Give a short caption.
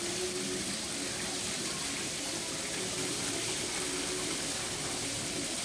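Winery must pump running as wet red grape skins and must slosh down from the fermentation tank's door into its hopper.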